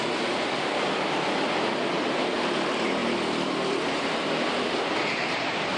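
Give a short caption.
Go-kart engines running around an indoor track, their noise echoing through the hall as a loud, steady din.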